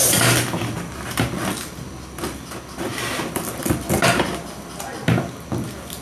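Forks clicking and scraping on metal plates while fried momos are speared and eaten: a handful of short, sharp clicks spread about a second apart.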